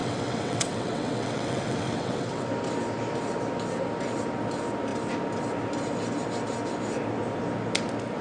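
Steady background noise of a large fabrication shop, with a faint steady tone coming in about two seconds in and two sharp clicks, one early and one near the end.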